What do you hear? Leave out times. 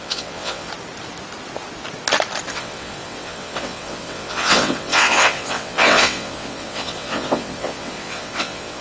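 Clear plastic blister pack being opened by hand: scattered sharp clicks and crackles of the plastic.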